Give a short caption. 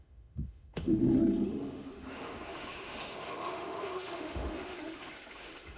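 Commercial flushometer toilet flushing.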